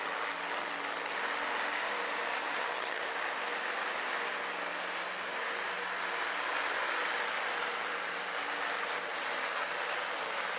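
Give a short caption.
Supercharged engine of a two-wheel-drive pulling truck idling steadily as the truck moves slowly.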